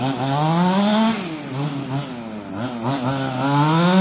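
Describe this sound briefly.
Carson Gas Devil RC buggy's two-stroke petrol engine revving up and down over and over as it is driven, its pitch rising and falling with the throttle, with a few short steady stretches in between.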